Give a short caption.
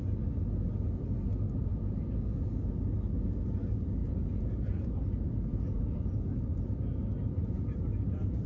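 Cabin noise of an Airbus A320neo climbing out just after takeoff: a loud, steady rumble of its CFM LEAP-1A engines at climb power and the rush of air past the fuselage, heard from a window seat over the wing.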